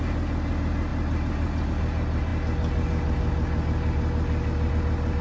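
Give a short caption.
TCM SD25Z6 wheel loader's Isuzu six-cylinder diesel engine runs steadily while its hydraulics lift the long boom and curl the bucket. The engine note dips briefly a few times.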